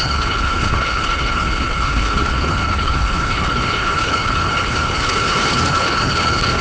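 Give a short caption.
Brushless electric motor of a Mini Talon FPV plane (Sunnysky 1240kv driving an 8x6 prop) heard from on board in flight: a steady whine over low wind rumble.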